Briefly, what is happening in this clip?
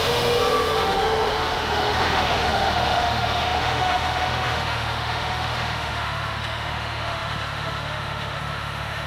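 Diesel farm tractor running steadily while pulling a rotavator through the soil.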